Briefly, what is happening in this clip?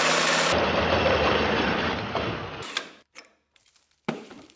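Cordless drill spinning a hole saw through steel tube held in a tube notcher, coping the tube end, in two long steady cuts.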